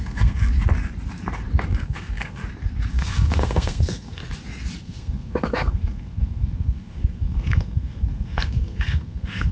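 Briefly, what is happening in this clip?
Book-page paper being torn by hand: a string of short, crisp rips and crackles, with rustling and handling of the paper throughout.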